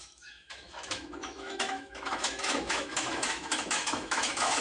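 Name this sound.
car door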